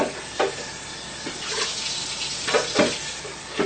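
Water running from a kitchen tap into a container, with a scattering of clinks and knocks of kitchenware.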